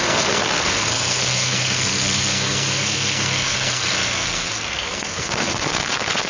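Xplode Storm humming ground spinner (Brummkreisel) firework burning: a loud rushing hiss starts suddenly with a steady low hum under it, then crackles join near the end as the spinner changes colour, and it cuts off abruptly.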